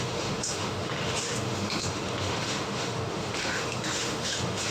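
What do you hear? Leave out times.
Razor clams sizzling steadily in hot oil in a non-stick wok with tom yam paste.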